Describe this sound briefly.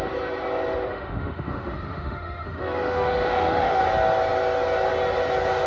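Lead BNSF diesel locomotive's multi-chime air horn sounding in blasts.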